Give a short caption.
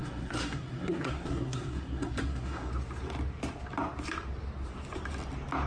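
Light clicks and knocks of hard plastic parts being handled: the PVC end cap, pipe and clear plastic bottle of a homemade humidifier tapping together.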